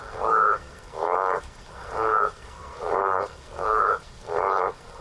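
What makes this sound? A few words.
frog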